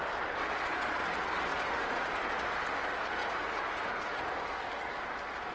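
Opera-house audience applauding after the aria, the applause steadily fading away.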